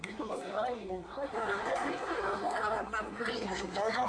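A group of people talking over one another in a room, several voices overlapping with no one voice clear.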